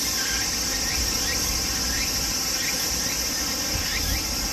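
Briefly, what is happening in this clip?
Cicadas singing: a steady, high-pitched drone with faint repeated chirps under it and a low rumble beneath.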